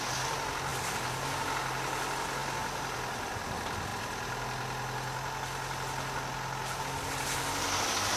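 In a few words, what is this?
car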